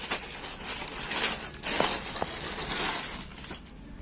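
Clear plastic packets and folded fabric rustling and crinkling as they are handled, with sharp crinkles about half a second and one and a half seconds in. The rustling stops about three and a half seconds in.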